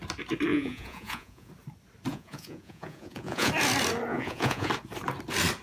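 Large cardboard toy box with a plastic window being handled and shifted: uneven rustling and scraping with a few light knocks, busiest about three and a half seconds in.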